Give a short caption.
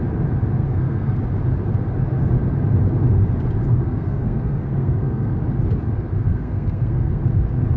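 Road and engine noise inside a moving car's cabin: a steady low drone with no sudden events.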